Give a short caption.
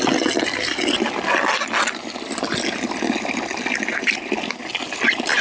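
A stream of water pouring into a plastic basin while hands swish and rinse bunches of cassava leaves in it, splashing unevenly as the leaves are lifted and plunged back in.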